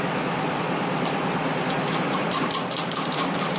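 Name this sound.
metal parts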